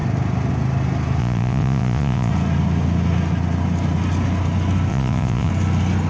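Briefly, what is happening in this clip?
Auto rickshaw's small engine running steadily while it drives along, heard from inside the cab.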